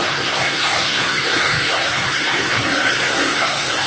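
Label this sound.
frying pan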